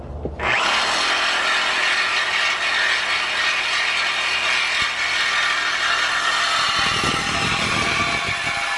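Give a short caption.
DeWalt reciprocating saw with a metal-cutting blade sawing through a truck's steel exhaust pipe.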